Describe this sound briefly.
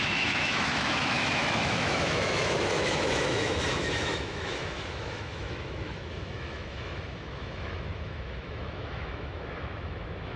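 Boeing 747 freighter's four jet engines at take-off power: a loud, steady rumble with a high whine as it rolls and lifts off.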